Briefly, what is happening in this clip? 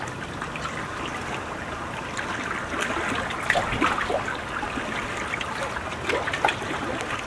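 Steady rush of water with many small scattered splashes, from sprint canoes and their single-bladed paddles cutting through lake water during a race.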